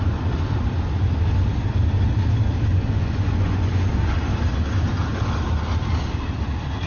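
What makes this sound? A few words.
freight train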